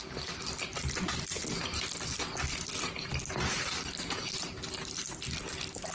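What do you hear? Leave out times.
Close-miked chewing and mouth sounds of someone eating a burrito bowl of rice, beans and cheese, with a fork scraping and scooping in the bowl.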